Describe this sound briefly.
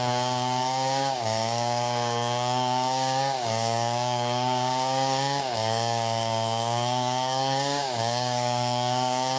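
Chainsaw cutting trembesi (rain tree) wood at high revs.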